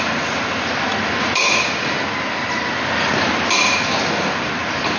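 Sliding plantation shutter panels rolling along their track with a steady rumble, with a sharp click three times as the panels knock together or stop.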